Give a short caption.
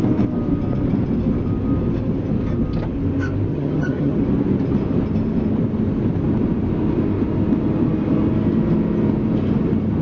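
Caterpillar D5K2 crawler dozer at work, its four-cylinder Cat C4.4 diesel running steadily under load as it pushes dirt.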